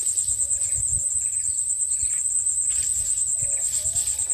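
Steady high-pitched insect trill, pulsing rapidly without a break, over a low rumble on the microphone.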